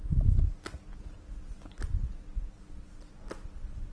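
Tarot cards being slid out of a face-down spread on a fleecy rug and laid down one by one: soft rubbing and dull taps, with a few short sharp clicks.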